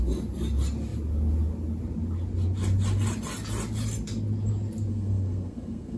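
Chef's knife slicing fish fillets into bite-sized pieces on a wooden cutting board: a run of soft scraping strokes and taps of the blade on the board, busiest around the middle, over a steady low hum.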